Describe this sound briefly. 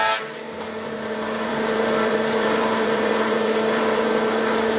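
Lumberjack PT305 benchtop planer/thicknesser motor starting up and running, with a steady whine.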